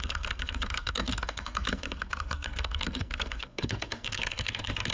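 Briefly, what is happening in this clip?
Continuous fast typing on 60% mechanical keyboards, a dense run of key clacks.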